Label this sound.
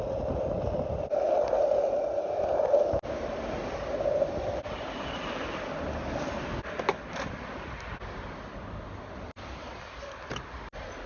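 skateboard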